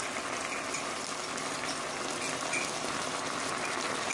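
Sauce simmering in a pan around pieces of grouper: a steady hiss with scattered small crackles.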